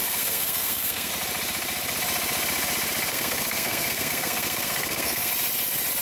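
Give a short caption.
Homemade bandsaw mill ripping teak boards.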